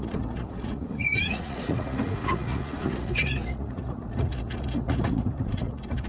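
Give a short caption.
Narrow-gauge Bagnall 0-4-0 saddle tank steam locomotive running slowly on its track: a steady rumble with many clicks and knocks from the wheels and rails.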